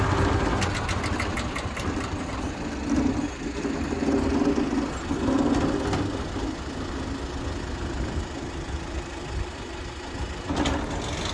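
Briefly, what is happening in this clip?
Engine-driven asphalt floor saw running and cutting.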